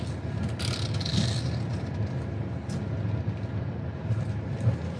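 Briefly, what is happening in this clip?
Mahindra XUV300 driving slowly over a rough dirt road: a steady low engine and road hum.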